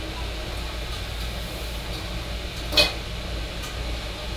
Xinsheng St., Tamsui Dist., New Taipei City - In the restaurant
In the restaurant
New Taipei City, Tamsui District, 新生街3巷27號, 20 August 2015